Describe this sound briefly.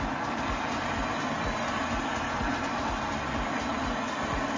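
Handheld gas torch burning steadily.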